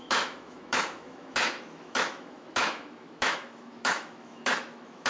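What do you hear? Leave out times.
Khukuri blade chopping into a weathered piece of wood against the side grain.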